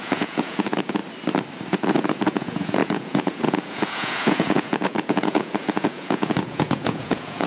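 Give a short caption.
Fireworks display.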